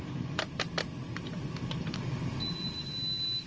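Air fryer timer beeping once, a steady high tone lasting about a second near the end, signalling that the cooking cycle is done. Under it is a steady low hum, with a few light clicks about half a second in and a sharp click right at the end.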